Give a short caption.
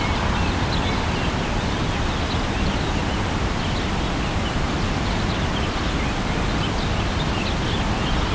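Steady outdoor background noise with a low rumble, dotted with faint, short high chirps throughout.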